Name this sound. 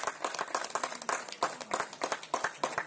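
applause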